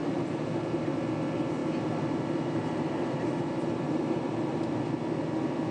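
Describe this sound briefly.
Steady cabin noise inside a Boeing 737-800 in flight: the hum of its CFM56 turbofan engines and the rush of air along the fuselage, heard by a window seat, even in level with several constant humming tones.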